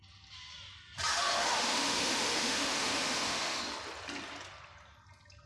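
Kohler Highline toilet on a flushometer valve flushing. A softer hiss of water comes first, then about a second and a half in a sudden loud rush of water that holds for a few seconds and dies away over the last two seconds.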